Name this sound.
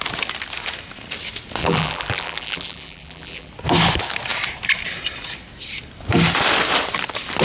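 axe chopping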